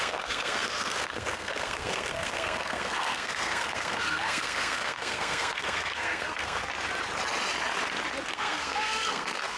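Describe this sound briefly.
Outdoor ice hockey play: skate blades scraping on the ice and sticks clacking against the puck, with voices of players and onlookers calling in the background.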